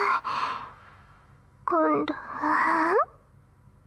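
A woman's breathy sighs mixed with short voiced sounds: one sigh trailing off right at the start, then a brief voiced sound about two seconds in and a breathy one that rises in pitch near the end.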